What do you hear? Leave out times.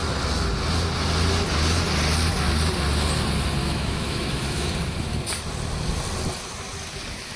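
Heavy diesel trucks running on a highway climb.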